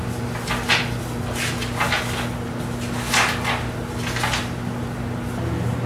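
Paper pages of a notebook being turned by hand, four short rustles about a second apart, over a steady low hum.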